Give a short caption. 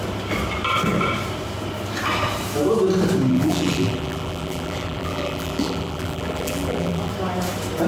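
Light metallic clinks and knocks of hand-held karate weapons being handled during a kata demonstration.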